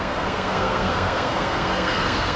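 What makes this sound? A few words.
traffic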